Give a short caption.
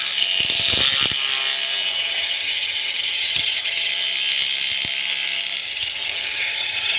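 Electric wood planing machine running with a steady hum while its cutter head shaves boards into thick curls.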